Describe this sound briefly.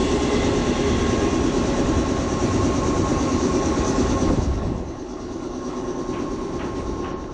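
Electric commuter trains at a station platform: steady running rumble and wheel noise.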